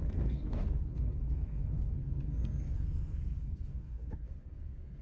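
Low rumble of a car's engine and road noise heard from inside the cabin while driving slowly, easing off about four seconds in, with a few light knocks near the end.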